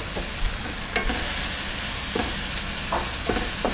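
Chicken pieces sizzling in hot oil in a nonstick frying pan, a wooden spatula stirring and scraping through them in about six short strokes as ginger-garlic paste is fried in.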